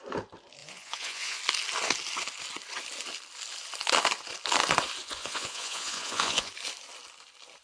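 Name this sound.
bubble wrap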